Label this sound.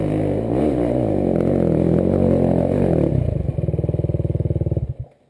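dirt bike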